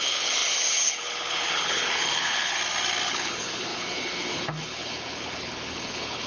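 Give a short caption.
A cordless drill gives a short burst driving a screw to mount a metal drawer slide.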